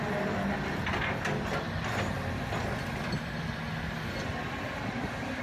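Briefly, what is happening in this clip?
Hyundai R220LC-7H crawler excavator's diesel engine running steadily as the boom and bucket move.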